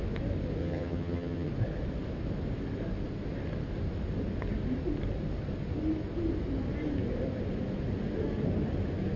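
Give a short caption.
Steady low outdoor rumble with faint voices in the background now and then.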